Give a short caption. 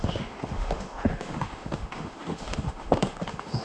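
Horses' hooves clip-clopping on the trail, a run of uneven hoofbeats.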